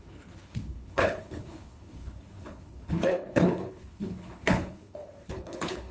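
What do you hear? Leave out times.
People scuffling and jostling on a hard floor, with about ten sharp knocks and thumps at irregular intervals.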